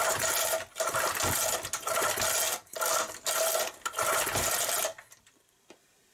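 Recoil pull starter on a 1970 Briggs & Stratton 2 hp single-cylinder engine yanked about six times in quick succession, cranking the engine against its compression for a compression test. Each pull carries a steady whine, and the pulls stop about four and a half seconds in.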